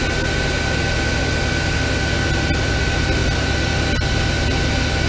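Fadal VMC 6030 CNC machining center standing powered up: a steady machine hum and hiss with a constant high-pitched whine.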